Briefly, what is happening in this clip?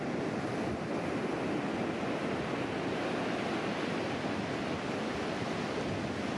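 Pacific Ocean surf washing into the shallows.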